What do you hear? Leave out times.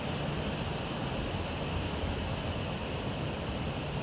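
Steady running noise of an E5/E6 series Shinkansen train: an even rush with a low steady hum and no sharp events.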